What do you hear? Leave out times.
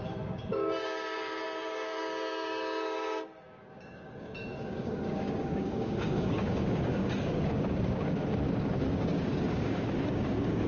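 Gettysburg & Northern GP10 diesel locomotive sounding its horn in a long-long-short-long pattern, the standard grade-crossing signal, over a low diesel engine rumble.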